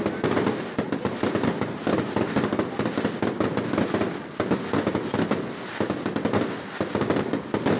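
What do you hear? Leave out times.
Fireworks display going off in a dense, continuous barrage of bangs and crackles.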